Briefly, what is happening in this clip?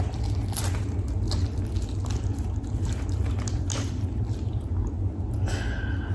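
Whole roast chicken being pulled apart by hand close to the microphone: wet tearing of skin and meat in a few short bursts, with small clicks in between, over a steady low hum.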